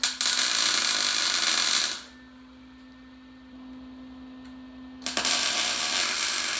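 Wire-feed (MIG) welder laying two short welds onto a steel frame rail: two bursts of steady arc hiss, each just under two seconds, the first starting right away and the second about five seconds in.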